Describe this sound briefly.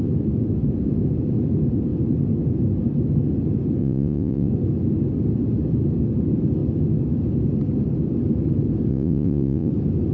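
Airliner cabin noise: the jet engines and rushing air heard from inside the passenger cabin as a steady, even low rumble.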